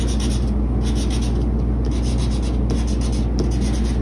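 Green watercolor marker scratching on paper in quick, short repeated strokes as small leaf shapes are drawn, over a steady low hum.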